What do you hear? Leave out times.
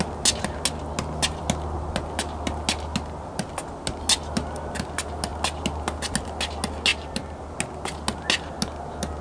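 A soccer ball being juggled, kicked up again and again by foot and knee.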